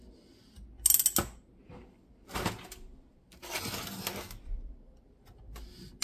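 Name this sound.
ratchet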